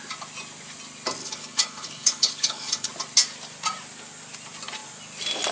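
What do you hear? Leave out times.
Metal clinking and scraping as a disc-brake caliper is worked back into place over new brake pads, in irregular clusters of sharp clicks.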